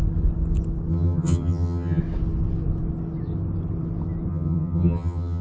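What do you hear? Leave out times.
A steady low mechanical hum runs throughout.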